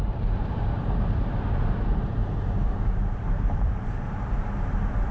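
A car driving along a town street, heard from inside the cabin: steady low road and engine rumble.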